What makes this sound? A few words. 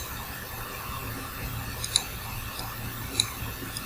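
computer mouse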